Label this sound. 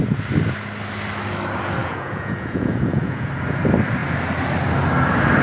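wind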